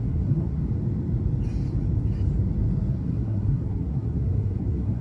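Airliner cabin noise on final approach: a steady low rumble of the jet engines and airflow heard inside the cabin.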